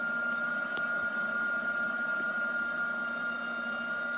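FEIN Slugger AJMU 137 PMQW cordless 18 V magnetic drill running under load, its 13/16-inch carbide-tipped truck frame cutter boring through a double-layer hardened truck frame rail: a steady motor whine over the noise of cutting metal. A single sharp click sounds about half a second in.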